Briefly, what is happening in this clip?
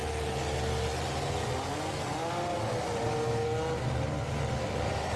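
Several demolition-derby compact cars' engines revving hard at once, their pitches rising and falling over one another.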